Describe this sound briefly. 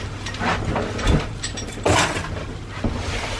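Rustling of a duvet and bedding as someone gets back into bed.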